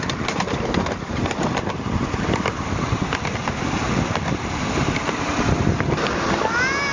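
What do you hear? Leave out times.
Ride-on miniature railway train rumbling and clattering along the rails.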